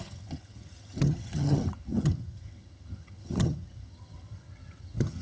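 Handling noise: about five dull knocks and thumps at irregular gaps as the recording phone is picked up, moved and set down again on a wooden floor.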